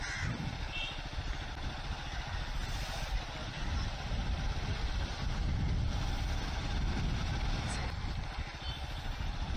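Royal Enfield motorcycle engine running at low riding speed, with wind buffeting the bike-mounted microphone.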